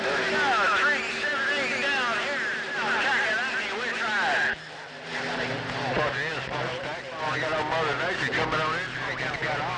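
CB radio receiver on 11 metres picking up distant stations over skip: overlapping voices, garbled and hard to make out. A steady tone sits under the first half; after a brief dropout about halfway through, a low hum runs under the voices.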